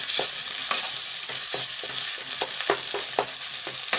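Onion-tomato masala sizzling in hot oil in a kadai while a spatula stirs it, with frequent short scrapes and taps of the spatula against the pan, about two or three a second.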